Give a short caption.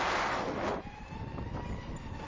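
Electric go-kart motor whining, its pitch gliding up and down with speed, under stretches of loud rushing noise from the kart at speed.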